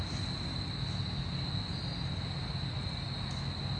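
Insects trilling in a steady, unbroken high-pitched chorus, over a low steady rumble.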